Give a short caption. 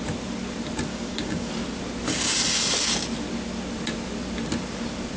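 Flux and solder sizzling under a soldering iron tip as it is worked along the seam of a stained-glass piece, in three bursts of hiss.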